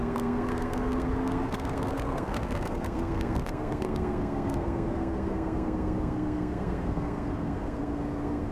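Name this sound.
motorcycle engine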